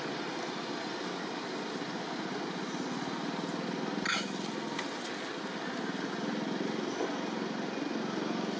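Steady outdoor background noise, with a brief sharp squeak about halfway through and a high squeal falling in pitch near the end.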